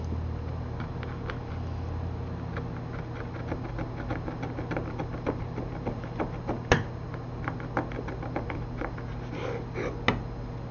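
Light, irregular clicks and ticks of a small hand tool working on a smartphone's parts, with a sharper click about seven seconds in and another about ten seconds in, over a steady low hum.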